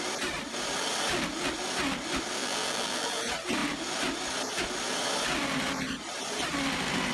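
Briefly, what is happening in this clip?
Vitamix blender running continuously, pureeing pineapple rind, orange peel and coffee grounds into a thick sludge.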